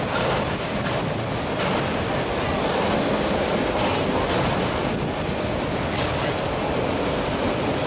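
Freight train of autorack cars rolling past close by: a steady rumble of steel wheels on the rails.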